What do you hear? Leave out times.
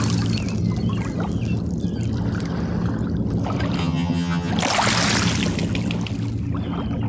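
Small lake waves lapping and washing over a pebble shore, in surges.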